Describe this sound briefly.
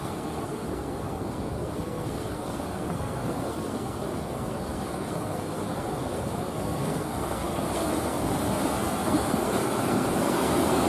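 Sea surf breaking and washing steadily, with wind buffeting the microphone.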